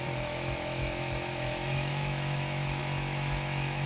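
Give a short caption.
Seven-horsepower Holzfforma G660 two-stroke chainsaw engine running fast under load as it drives a Lewis MK2 winch dragging a snowmobile out of deep snow. The engine note is steady but its pitch and tone shift abruptly several times.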